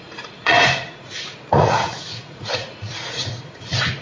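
Metal spatula scraping and stirring crumbly rice-flour dough in a metal bowl. Two sharp, louder scrapes come near the start about a second apart, followed by several shorter, softer strokes as the hot water is worked into the flour.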